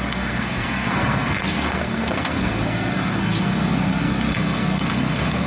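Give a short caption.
A motor vehicle engine idling steadily.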